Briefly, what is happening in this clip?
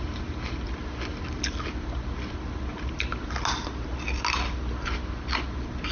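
A person chewing food close to the microphone: irregular crisp crunches and mouth clicks.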